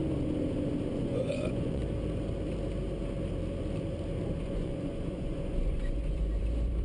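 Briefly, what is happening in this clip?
Cab noise of a semi-truck tractor under way: the diesel engine and road noise run steadily.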